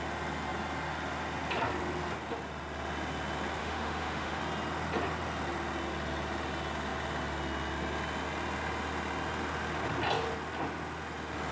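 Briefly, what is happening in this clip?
Komatsu PC120 hydraulic excavator's diesel engine running steadily under digging load.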